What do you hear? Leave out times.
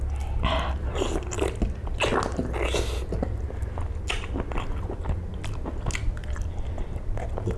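Close-miked chewing and biting while eating chicken curry on the bone and rice by hand: wet mouth smacks and short sharp clicks at irregular intervals, over a faint low hum.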